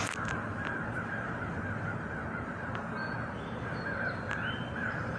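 Crows cawing repeatedly, with a few higher bird chirps, and one sharp click about a third of a second in.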